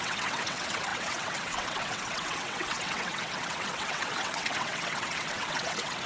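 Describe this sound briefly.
Babbling brook.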